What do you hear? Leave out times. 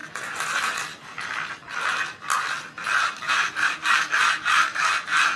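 Plastic toy mouse rasping against a concrete floor as it is pushed quickly back and forth.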